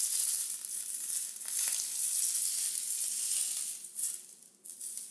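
Hot olive oil poured from a frying pan onto shredded ginger and green onion on a cooked fish, sizzling loudly as it scalds the aromatics. The sizzle starts suddenly, holds for about four seconds, then dies down in spurts.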